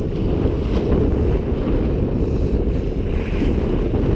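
Wind buffeting the microphone in a steady low rumble, with surf washing over the rocks beneath.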